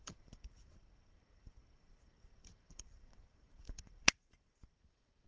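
Scattered light clicks of laptop keys and touchpad buttons, with one sharp, loud click a little over four seconds in.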